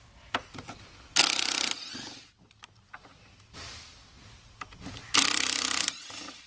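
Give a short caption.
Cordless drill-driver with a Phillips bit on an extension backing screws out of the upper radiator shroud.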